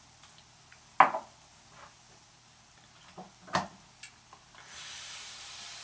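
Two sharp knocks of small items set down on a wooden table, about a second in and again near four seconds, with a few light clicks. From about five seconds in, a steady faint hiss as an e-cigarette with freshly dripped atomizer is drawn on.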